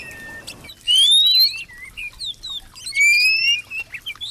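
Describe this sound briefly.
Female oriental magpie-robin calling.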